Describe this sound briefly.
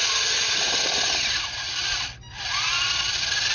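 Electric drive motor and gears of a remote-control model New Holland tractor whining as its wheels spin and churn in loose sand, in two long bursts that rise and fall in pitch, with a short break between them. The tractor is stuck and cannot pull itself out.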